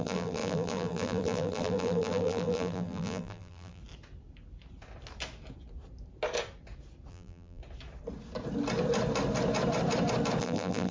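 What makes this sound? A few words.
sewing machine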